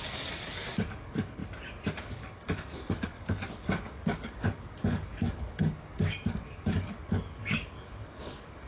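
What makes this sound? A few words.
food preparation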